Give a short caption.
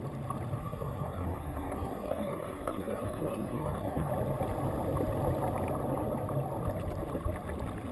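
Muffled underwater rumble and bubbling heard through a sealed GoPro dive housing, with air streaming from the divers' air-fed helmets.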